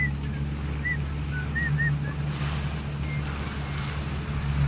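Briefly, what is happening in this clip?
A motorboat's engine running with a steady low hum, under wind on the microphone and choppy water splashing, with a few louder splashes.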